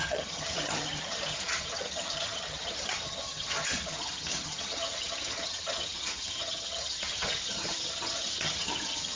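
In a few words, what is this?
frying food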